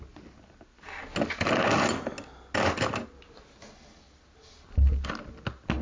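Rustling and bumping as a backpack is shifted about and propped up, in two stretches of scraping and shuffling, then two heavy knocks about a second apart near the end.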